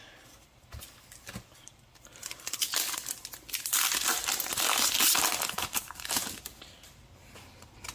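A foil Yu-Gi-Oh booster pack wrapper being torn open and crinkled by hand: a crackling rustle that starts about two and a half seconds in and lasts about four seconds.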